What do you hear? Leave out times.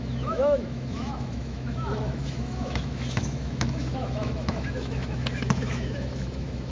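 Outdoor basketball court sound of a pickup game: players' voices calling out now and then and occasional knocks of the ball, over a steady low mechanical hum.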